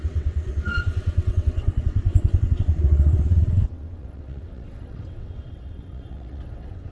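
A motor vehicle engine running close by, its low pulsing speeding up and growing louder, then cut off abruptly about three and a half seconds in. Quieter background noise follows.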